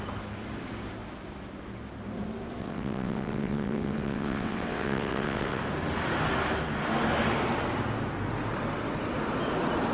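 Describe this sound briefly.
Street traffic going by, with motor vehicles passing.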